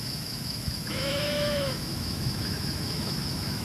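Spotted wood owl giving one soft, hoarse screech about a second in, under a second long, rising slightly and falling in pitch. A steady high drone of night insects sounds behind it.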